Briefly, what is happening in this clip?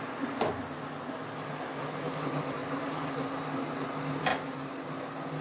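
Kitchen range hood fan running with a steady low hum over the stove.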